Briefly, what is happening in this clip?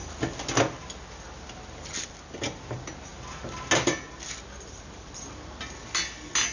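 Steel drum sections and lid of a homemade barrel rocket stove being handled: a series of sharp metal clanks and clinks at irregular intervals.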